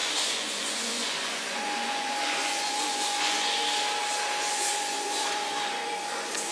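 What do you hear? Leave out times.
CO2 laser cutting machine running while it cuts acrylic: a steady hissing machine noise.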